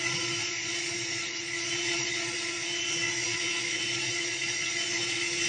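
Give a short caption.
Small hand-held rotary tool with an aluminum oxide sanding drum, running with a steady whine while it grinds an opal to shape.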